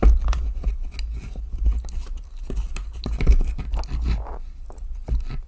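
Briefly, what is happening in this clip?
A small dog biting and crunching on hard dried chews held close to a microphone. It first works on a dried pig's ear.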